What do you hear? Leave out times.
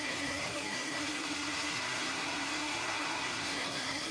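CNC router spindle running steadily with a high whine and a hum while its bit carves a wooden cylinder turned on the rotary axis.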